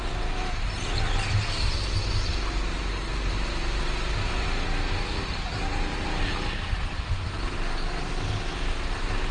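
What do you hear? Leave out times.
Go-kart engine heard from the driver's seat.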